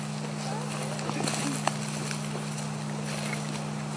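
A steady low hum over an even hiss, with a few faint clicks and snaps between about one and two seconds in.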